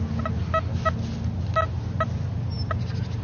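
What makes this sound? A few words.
metal detector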